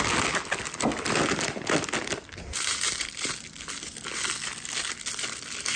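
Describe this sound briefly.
Plastic instant-noodle wrappers crinkling and rustling as the packets are handled, and an empty bibim-myeon packet is crumpled and folded into a ddakji.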